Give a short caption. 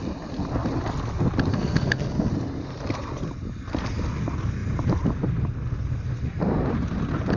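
Mountain bike running fast down a dirt trail: tyres rumbling over the ground, with frequent rattles and knocks from the bike over bumps and roots, under heavy wind noise on the microphone.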